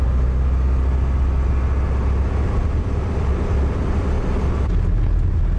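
Classic car driving, heard from inside the cabin: a loud, steady low rumble of engine and road noise.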